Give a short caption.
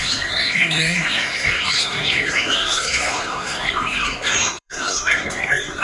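Several caged white-rumped shamas (murai batu) singing at once in competition: a dense, overlapping tangle of rapid chirps, whistles and trills.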